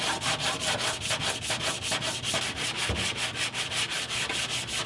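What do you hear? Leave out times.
Plastic spreader scraping body filler onto a primed steel firewall in irregular scrapes and taps.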